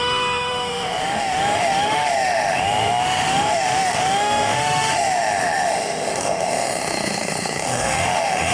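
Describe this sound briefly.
Stihl 070 two-stroke chainsaw running at full throttle while ripping a log lengthwise into planks, its engine pitch wavering up and down under load.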